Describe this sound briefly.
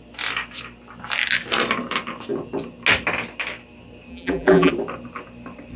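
A dog moving about on a tiled floor: scattered clicks and light metallic clinks from its claws on the tile and the metal rings of its harness.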